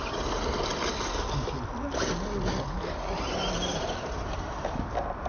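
Flatgekko Class 2 RC rock crawler crawling over rocks, its electric motor and geared drivetrain whirring with a rapid, zipper-like rasp.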